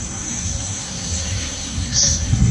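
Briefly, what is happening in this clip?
Outdoor ambience.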